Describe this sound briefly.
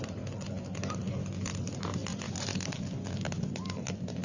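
Open wood fire crackling, with frequent sharp pops and snaps over a steady low rushing noise.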